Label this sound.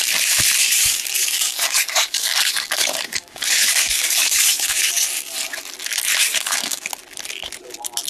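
card pack wrapper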